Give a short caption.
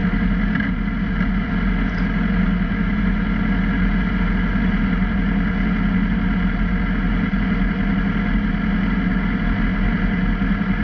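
Sport motorcycle engines idling steadily at close range, a constant drone with no revving.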